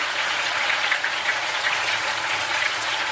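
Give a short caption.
Hot oil in a kadhai sizzling and crackling densely as thin ghevar batter is poured into a ring mould in it and fries into a froth.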